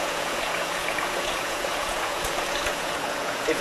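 Steady rushing background noise with no rhythm or distinct events, and faint voice fragments near the end as speech begins.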